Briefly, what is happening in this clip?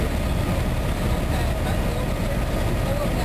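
Cummins ISM straight-six diesel engine of an MCI D4500CT coach running, a steady low rumble heard from inside the coach.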